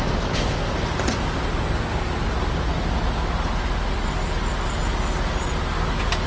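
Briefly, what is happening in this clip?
A car running, heard from inside its cabin: a steady low rumble with a faint, even engine hum.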